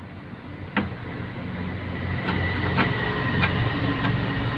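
Two metal clicks about a second apart as the gear selector shaft is worked out of the Maruti 800 gearbox housing. Then a steady mechanical hum with a high whine and a few light ticks from a machine running in the background.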